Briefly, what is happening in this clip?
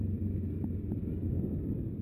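Yamaha single-cylinder ATV engine running steadily while the quad rides over a rough, rocky trail, with scattered knocks and clatter from the ground and the machine.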